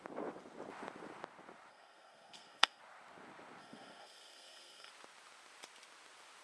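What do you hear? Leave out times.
Armex pistol crossbow, fitted with a stock, being shot. Sharp snaps of the string and bolt come several times.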